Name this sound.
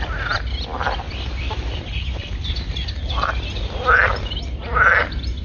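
frog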